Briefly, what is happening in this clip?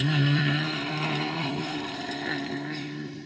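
Fiat Punto Super 1600 rally car's engine pulling away through the gears and fading into the distance, its pitch stepping up and down with the shifts.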